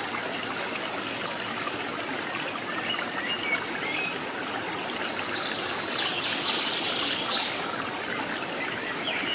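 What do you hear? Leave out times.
Steady flowing water, like a stream.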